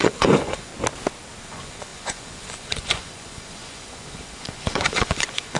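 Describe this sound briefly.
Handling noise: scattered clicks and knocks.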